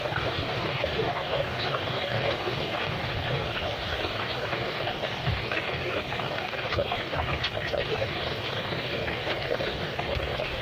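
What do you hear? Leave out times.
Curry simmering in a wok: a faint, steady crackle of many small bubbles popping.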